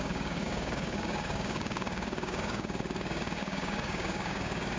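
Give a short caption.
A helicopter running on the ground, a loud, steady noise that holds the same pitch throughout.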